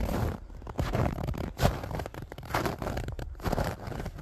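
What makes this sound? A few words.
footsteps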